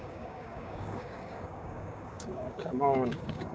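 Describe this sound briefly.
Steady rushing wind noise on the microphone, with a few light clicks from working at the wiring loom.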